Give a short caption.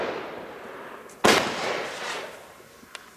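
Bright Star Atom Bombs double-burst Roman candles firing.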